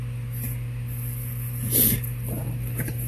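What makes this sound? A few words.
aerosol spray can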